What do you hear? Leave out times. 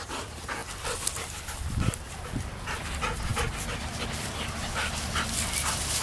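Black Labrador puppies panting as they swim, with water splashing and trickling around them.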